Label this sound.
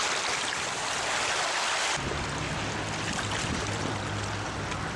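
waves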